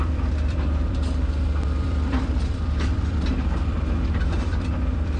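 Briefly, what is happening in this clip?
Excavator's diesel engine running steadily as it digs, heard from inside the cab, with scattered knocks and scrapes from the bucket working the dirt.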